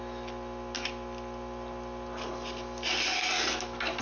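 One rasping stroke of a Stihl 2-in-1 Easy File across a chainsaw chain about three seconds in, its round file sharpening a cutter while the flat file takes down the depth gauge. A small click comes about a second in, over a steady low hum.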